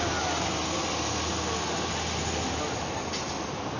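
Busy city street traffic noise, with an ambulance siren wailing faintly in the distance. A low engine hum runs under it and drops away about two-thirds of the way through.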